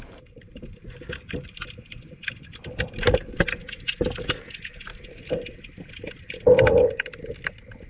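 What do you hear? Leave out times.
Underwater sound picked up by a GoPro hanging in the sea: muffled water movement with irregular knocks and thumps, likely the camera housing bumping and swinging on its line, and a faint steady tone underneath.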